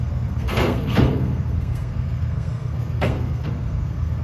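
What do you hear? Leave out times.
Knocks and scrapes of a metal base plate being slid and set into place in the fire truck's rear compartment and stepped on.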